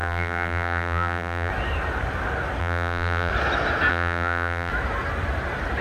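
Scattered short calls from several birds over a steady low rumble of distant noise.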